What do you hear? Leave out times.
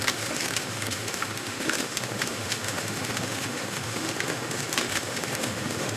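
Bonfire burning, crackling over a steady hiss with frequent small pops and snaps.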